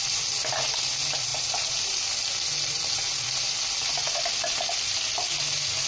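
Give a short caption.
Ground onion-tomato gravy masala sizzling in hot oil and cumin in a non-stick kadhai while a spoon stirs it, knocking and scraping against the pan.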